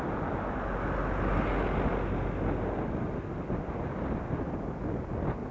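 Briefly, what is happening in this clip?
Steady rushing wind noise on the camera microphone while riding along a road, mixed with tyre and traffic noise.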